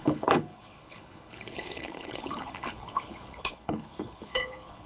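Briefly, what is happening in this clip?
Sujeonggwa (cinnamon punch) being ladled from a large glass bowl into small glass bowls: liquid pouring and dripping, with repeated clinks of a metal ladle and spoons against glass.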